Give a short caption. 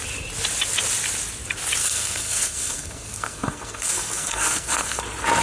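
Dry grass and straw rustling and crackling as hands pull it apart, with irregular wet splashes and squelches from a shallow muddy-water fish trap.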